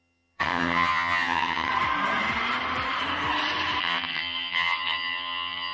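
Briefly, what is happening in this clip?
Drift car engine revving up and down, its pitch rising and falling again and again, with the tyres squealing as the car slides sideways through the corners.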